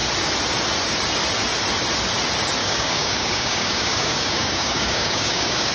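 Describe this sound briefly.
Steady, even rushing hiss with no distinct events.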